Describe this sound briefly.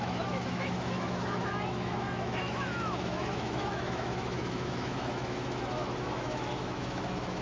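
A fire truck's engine running in a steady low drone as it rolls slowly past, with crowd voices chattering throughout.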